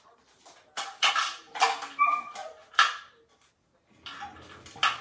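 Puppies giving several short, sharp yips and barks, with a brief whine a little after two seconds in.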